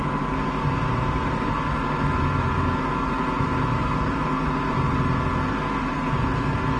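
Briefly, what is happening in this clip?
Milling machine motor running steadily, with a slow low pulsing and a few light clicks.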